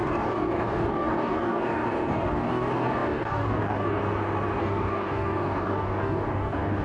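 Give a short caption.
Can-Am Ryker 900's three-cylinder engine running while riding at road speed, under a heavy rush of wind and road noise.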